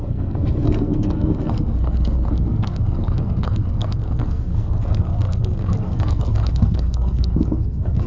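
Boat engine running with a steady low hum and wind buffeting the microphone, over a quick run of small irregular clicks from a conventional fishing reel being cranked to bring in line.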